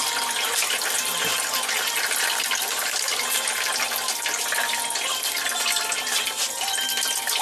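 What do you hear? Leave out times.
Tap water running into a sink while wet hands rub and lather a bar of soap.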